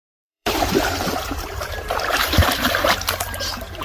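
Dead silence for the first moment, then water splashing and sloshing as a child moves through shallow water, with one sharp thump about two and a half seconds in.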